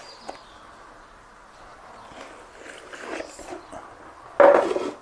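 Hands handling a cardboard watch presentation box, with faint rubbing and rustling, then a short, loud scrape about four and a half seconds in as the lid is slid off the box.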